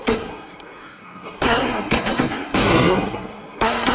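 Fireworks going off: a string of sharp bangs, about seven in all, several in quick succession around two seconds in, each trailing off into a crackle.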